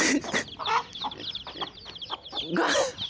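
Mother hen clucking over a brood of chicks that keep up rapid, high peeping, with a louder burst about two and a half seconds in.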